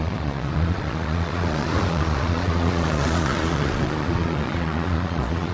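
A road vehicle passing close by: its tyre and engine noise swells to a peak about three and a half seconds in and then fades, over a steady low rumble of city traffic.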